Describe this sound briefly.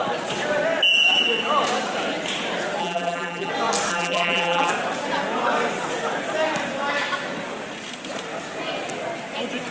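Indistinct voices and calls echoing in a large gym, with occasional thuds of wrestlers hitting the mat and a few short high-pitched squeaks.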